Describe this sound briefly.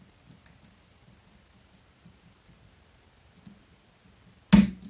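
Lock-picking tools clicking and tapping in a Potent 5-pin dimple-profile padlock as it is picked open: scattered light clicks.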